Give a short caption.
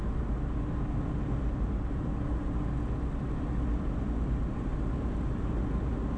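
A car cruising at steady speed on a paved road: an even drone of engine and tyre noise with a faint steady hum, unchanging throughout.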